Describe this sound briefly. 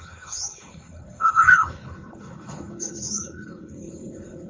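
Birds calling.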